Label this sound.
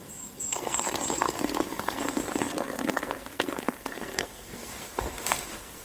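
pouring water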